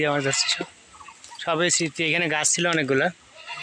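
Goats bleating: a quavering call at the start, then three more in quick succession about two seconds in.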